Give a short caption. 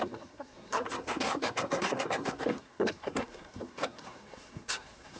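A ratchet wrench clicking in several quick runs with pauses between them, as the hood's hinge bolts are loosened.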